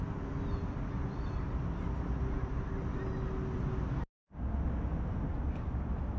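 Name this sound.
ambient noise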